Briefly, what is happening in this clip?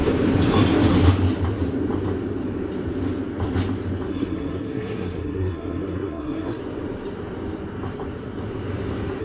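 A Düwag GT8S articulated tram running, heard from inside the car: a steady rumble of wheels on rails with scattered knocks.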